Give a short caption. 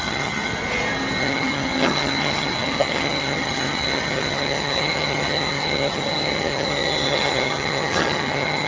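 Street traffic noise from passing cars with a steady rush, heard while moving along a city road.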